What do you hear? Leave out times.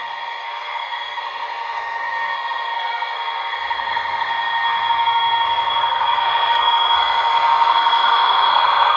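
Bachmann HO scale GP35 model locomotive with a TCS WOW sound decoder running past with a freight train.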